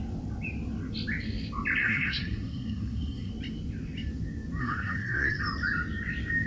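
Small birds chirping and twittering in short bursts, joined about five seconds in by a steady high whistling tone that holds on, over a low background rumble.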